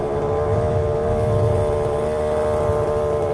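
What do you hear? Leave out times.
Chainsaw running steadily at high revs.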